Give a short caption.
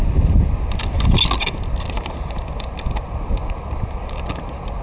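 Hands handling a small RC car's plastic body and the camera mounted inside it.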